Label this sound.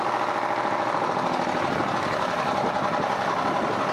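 truck engine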